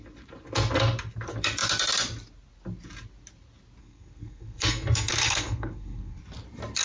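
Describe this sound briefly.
Socket ratchet wrench clicking in short bursts, worked back and forth to undo the fixings on a Suffolk Super Colt lawnmower's engine cowling.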